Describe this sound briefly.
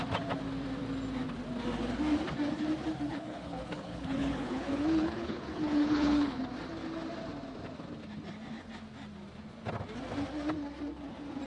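John Deere 325G compact track loader's diesel engine running steadily under work, its pitch rising and falling as the machine grades dirt.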